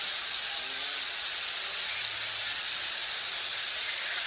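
Steady hiss of background noise in a large hall, with faint distant voices briefly about a second in and again around two seconds in.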